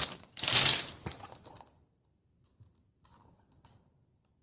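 A brief rustle of a spiral-bound book being swung up and handled close to the microphone, followed by a few faint taps, then near silence.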